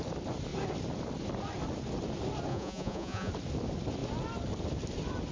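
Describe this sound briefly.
Heavy wind buffeting on the microphone over a steady low rumble as the camera moves on the water alongside a racing longboat.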